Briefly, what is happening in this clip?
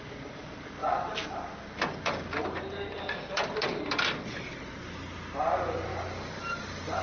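A person talking on and off.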